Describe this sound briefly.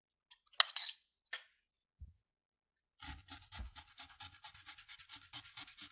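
Kitchen shears snipping and cracking through lobster shell.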